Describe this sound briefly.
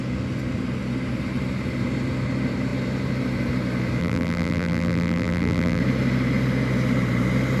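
Diesel engine of a JCB backhoe loader running steadily and growing louder as the machine approaches.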